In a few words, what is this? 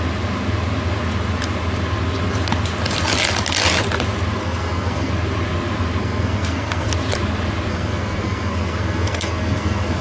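plastic bag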